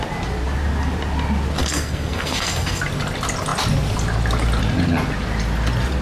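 Small metal clicks and clinks as the water pump on a Yamaha Sniper 150 engine is unbolted and worked loose by hand, with one sharp clink about two seconds in, over a steady low hum.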